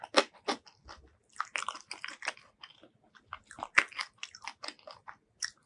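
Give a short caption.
Close-miked eating: a person chewing and crunching food in a rapid, uneven run of wet mouth clicks and crunches.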